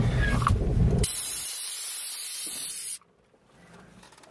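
The Mitsubishi L300 van's 2.4-litre 16-valve petrol engine and cab rumble loudly as the van crawls over rock for about the first second. The low rumble then stops abruptly, giving way to a steady high hiss for about two seconds, which cuts off suddenly to near quiet.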